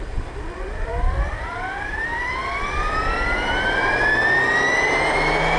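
Radio-controlled model helicopter spooling up: the motor and rotor whine rises steadily in pitch and grows louder. It is a test run to check whether the rotor still vibrates after the blade tracking was adjusted.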